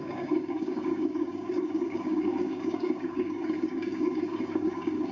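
Shower running, water spraying steadily.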